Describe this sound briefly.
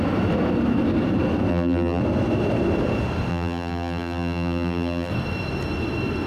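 Jet airliner passing over.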